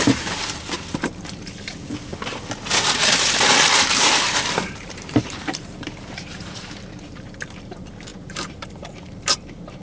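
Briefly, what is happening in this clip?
Crunching bites into a hard nacho-cheese taco shell and chewing.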